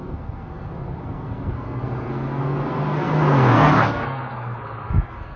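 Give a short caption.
Mercedes-Benz W216 CL500 Bi-Turbo's twin-turbo V8 through a MEC Design aftermarket exhaust in its 'Earthquake' sound version, driving past at normal speed.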